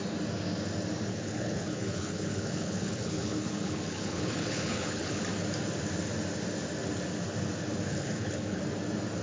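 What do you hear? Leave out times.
A metal spoon knocks and clinks against an aluminium cooking pot a few times.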